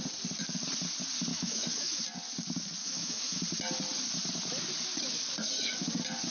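Sliced onions and green chillies frying in oil in a large aluminium pot, with ginger-garlic paste just added: a steady sizzle while a metal ladle stirs fast and scrapes the pot.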